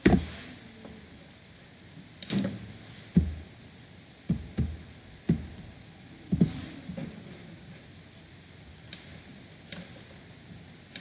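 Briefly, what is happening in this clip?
Typing on a computer keyboard: scattered single keystrokes.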